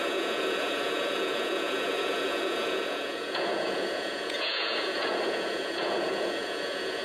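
Steady hiss from the sound system of a Lionel Legacy Ten-Wheeler O-gauge model steam locomotive standing at idle, with a brief louder hiss about four and a half seconds in.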